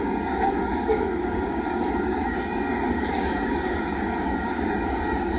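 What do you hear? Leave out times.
Loaded rock-train gondola cars rolling past on steel wheels: a steady, unbroken rumble of wheels on the rails.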